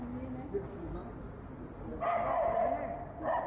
Calçadão de Londrina: Obras no feriado - Obras no feriado / Works on Holiday
Panorama sonoro: trabalhadores reformavam a calçada de uma agência bancária no feriado do Dia do Trabalho. Dentre as ferramentas utilizadas, destacava-se um maçarico. Todas as lojas estavam fechadas e algumas pessoas passavam próximas ao local, passeavam com cachorros ou conversavam em frente às portarias de edifícios vizinhos.
Sound panorama:
Workers rested the sidewalk of a bank branch on the Labor Day holiday. Among the tools used, it was highlighted a torch. All the stores were closed and some people passed by, walked dogs, or chatted in front of the offices of neighboring buildings.